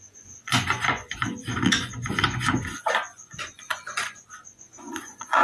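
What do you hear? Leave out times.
Light clicks, taps and scrapes of a screwdriver and metal blade brackets being handled as the blades are screwed onto a ceiling fan's motor housing.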